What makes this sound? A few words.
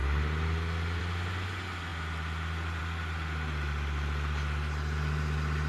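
diesel engine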